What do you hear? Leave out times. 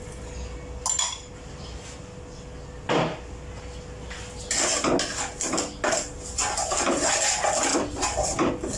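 Spatula scraping and knocking against a nonstick frying pan as sauce is stirred: two single knocks.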